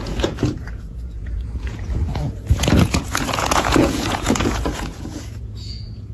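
Clear plastic kit bags crinkling as they are handled, with several knocks and one sharp thump about three seconds in. It goes quieter near the end, with a few faint high chirps.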